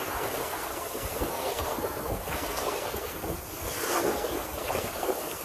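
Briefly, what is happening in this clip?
Bow wave rushing and splashing along the hull of a San Juan 23 sailboat moving under sail, swelling and easing in uneven surges as it meets the chop. Wind buffets the microphone throughout.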